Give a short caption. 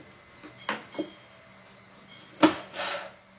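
Wooden panels and boards knocking and scraping against each other while they are handled and fitted, in irregular short bursts.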